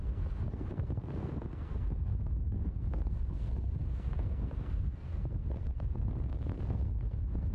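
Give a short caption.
Strong wind buffeting the camera microphone in a loud, unbroken rumble that swells and eases with the gusts.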